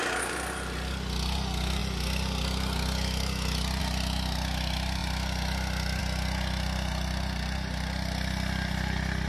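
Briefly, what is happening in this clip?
Small engines of walk-behind power tillers running steadily under load as their rotary tines churn through soil.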